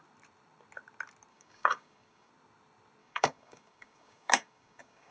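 A few faint, separate taps and scrapes of cardboard jigsaw puzzle sections being lifted out of a cardboard box and set down on a wooden table.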